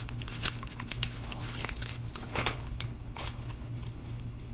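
Trading cards and their plastic or foil packaging being handled by hand: a run of light crinkles and clicks, with a longer rustle about two and a half seconds in.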